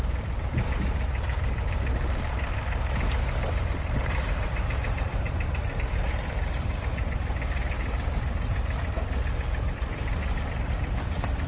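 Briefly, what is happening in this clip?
1963 Fordson Dexta's 2.4-litre three-cylinder diesel engine running steadily under load, pulling a two-furrow mounted plough through the soil.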